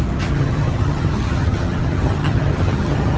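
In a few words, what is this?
background noise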